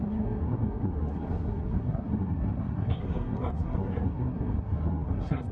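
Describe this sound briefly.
Infiniti Q50 driving at speed, heard inside the cabin: a steady low engine drone with tyre and road noise.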